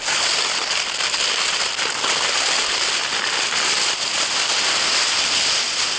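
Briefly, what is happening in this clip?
Foil emergency survival blanket crinkling steadily as it is handled.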